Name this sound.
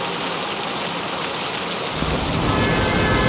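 street ambience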